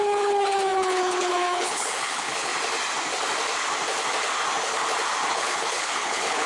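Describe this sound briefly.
WAP-4 electric locomotive's horn sounding one long blast as it approaches.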